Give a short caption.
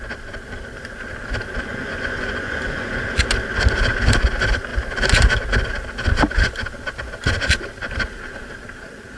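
Mountain bike riding down a rough dirt and rock singletrack.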